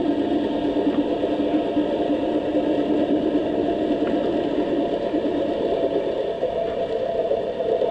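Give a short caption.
Steady underwater noise picked up by a submerged camera.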